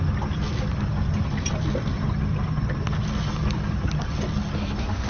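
Fishing boat under way, heard from inside the wheelhouse: a steady low engine drone with water washing against the hull, and a few light clicks or rattles.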